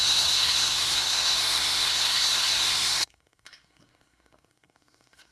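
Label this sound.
power tool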